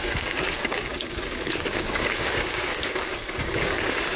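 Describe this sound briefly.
Gravel bike rolling over a rough, rocky trail, rattling and clattering with many irregular sharp clicks over a constant low rumble.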